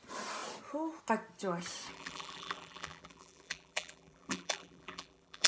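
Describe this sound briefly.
Scattered knocks and clicks of a stainless steel stand-mixer bowl and a plastic measuring jug being handled and set in place.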